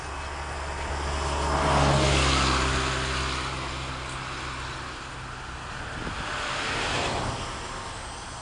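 Cars passing by on the road: the first and loudest swells up and fades about two seconds in, with engine hum under the tyre noise, and a second passes more quietly near the end.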